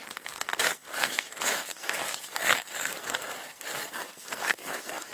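Boots crunching and scuffing on crusty snow over lake ice: irregular crisp crunches about once or twice a second.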